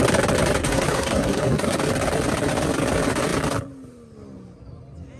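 Turbocharged 2JZ inline-six of a Toyota MK4 Supra on an anti-lag tune: a rapid, loud crackle of pops and bangs from the exhaust that cuts off suddenly almost four seconds in, leaving the engine running much quieter.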